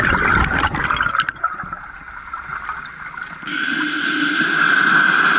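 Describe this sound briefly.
Scuba diver breathing through a regulator.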